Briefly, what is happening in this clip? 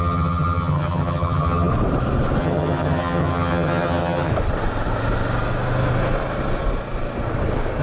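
A 2018 Kawasaki Versys 650's parallel-twin engine pulling the bike up a loose-gravel dirt slope. Its pitch wavers up and down with the throttle.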